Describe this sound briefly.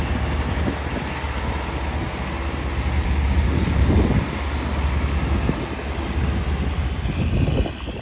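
Diesel engine of a 2000 Mack CH613 tandem-axle tanker truck running as the truck drives past.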